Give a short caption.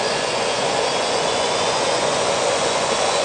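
Homemade turbojet built from a GTD-350 helicopter gas turbine, with the free turbine removed, running with a steady high whine.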